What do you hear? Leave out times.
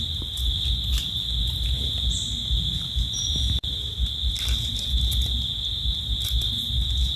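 Steady high-pitched insect drone, one unbroken buzzing tone, with a few faint light crackles from dry leaf litter.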